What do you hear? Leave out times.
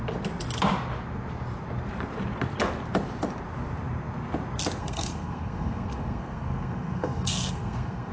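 Hand ratchet with a deep socket working 8mm screws loose behind a Corvette taillight opening: short bursts of ratchet clicking, several times, with scattered sharp clicks and knocks of the tool against the body.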